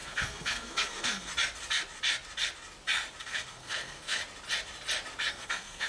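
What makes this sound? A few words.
dog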